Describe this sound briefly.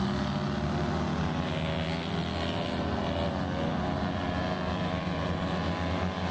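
Citroën 2CV air-cooled flat-twin engines of racing amphibious craft running steadily at speed, their pitch wavering now and then as they lap the water.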